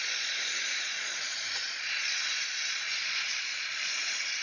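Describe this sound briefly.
Oxy-MAPP gas torch flame hissing steadily while it melts scrap sterling silver in a crucible.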